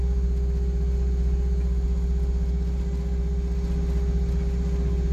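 Bobcat skid-steer loader's engine running steadily, heard from the operator's cab: a low, even rumble with a constant hum above it.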